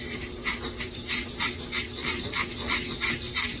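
A paintbrush stirring acrylic paint in a palette well, with faint, quick scratching strokes about four a second.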